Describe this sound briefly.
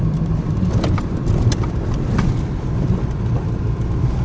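Car interior while driving slowly on a snowy forest road: a steady low engine and tyre rumble, with the engine note rising and falling slightly.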